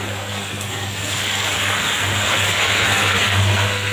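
Electric hair clippers buzzing steadily while cutting a short buzzcut. From about a second in, the cutting grows louder as the blade is run up the side of the head, loudest near the end.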